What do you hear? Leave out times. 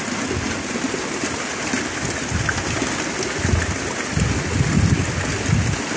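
Rain falling steadily as an even hiss, with a few brief low thumps.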